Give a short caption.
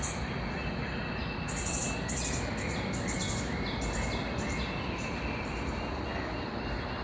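Several songbirds singing and chirping in a morning chorus, short slurred notes repeated many times, over a steady low background rumble.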